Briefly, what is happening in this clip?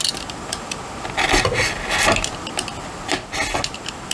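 Craft knife blade drawn in short, irregular scratchy strokes through black card on a cutting mat, with a few sharp clicks. The cut is being gone over again because it has not yet gone all the way through the card.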